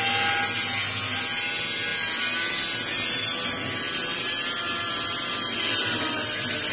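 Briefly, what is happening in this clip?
Angle grinder with a cutting disc cutting through the steel rear panel between the cabin and boot of a BMW E46 saloon. It runs steadily with a high hiss, and its whine sags and recovers in pitch as the disc bites.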